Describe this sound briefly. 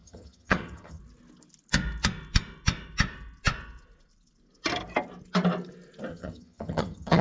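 Metal clicking and clinking of a box-end wrench being worked on the water pump bolts of a Caterpillar 3304 engine in a cramped spot behind the fan shroud.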